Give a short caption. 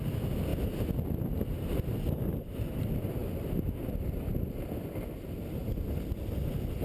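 Wind buffeting a skier's action-camera microphone while skiing downhill.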